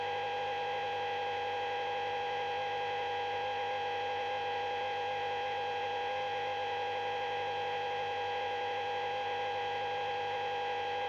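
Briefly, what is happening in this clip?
A steady, unchanging hum made of several held tones sounding together, one middle tone the loudest.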